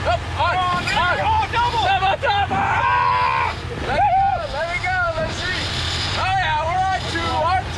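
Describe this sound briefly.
A fishing boat's engine droning steadily while under way, over the rush of the wake and wind.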